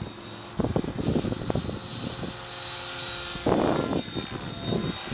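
Compass Atom 6HV electric RC helicopter in flight overhead: a steady high whine from its motor and drive with the rush of the rotor. Irregular rushing bursts come and go over it, the loudest about three and a half seconds in.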